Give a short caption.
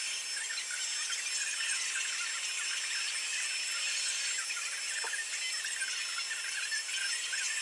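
Electric heat gun running steadily, a high fan whine over a strong hiss of hot air, as it is passed over a freshly poured epoxy coat to pop the surface bubbles.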